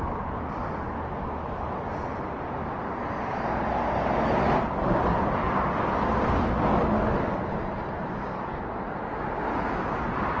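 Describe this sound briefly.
Dual-carriageway traffic of trucks and cars passing close by on the A14 across the Orwell Bridge: a continuous tyre and engine noise that swells and fades as each vehicle goes past.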